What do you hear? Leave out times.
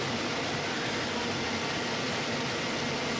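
Industrial vegetable dicing line running: steady machine noise from the dicers and conveyor belts, with a faint steady hum.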